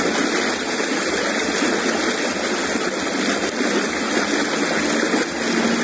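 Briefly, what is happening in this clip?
Shallow river rushing steadily over rocks and stones.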